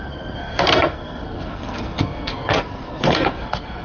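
Hatchet chopping lamb into pieces: sharp chops at uneven intervals, some in quick pairs.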